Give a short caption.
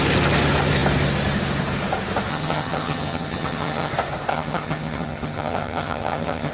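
British Rail Class 52 'Western' diesel-hydraulic locomotive approaching and passing with a train of coaches.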